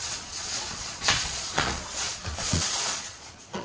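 A person's footsteps and a few soft knocks with some rustling, ending with her settling onto a fabric sofa.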